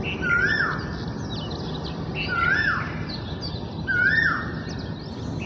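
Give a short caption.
A bird calling over and over.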